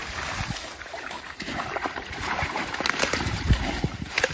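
Water sloshing and splashing irregularly as people wade through a shallow ditch, with scattered small knocks and low thumps.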